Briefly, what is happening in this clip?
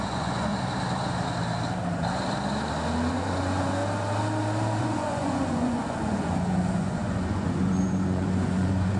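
Old military truck's engine revving under load as it climbs a muddy trail, with tyre and mud noise.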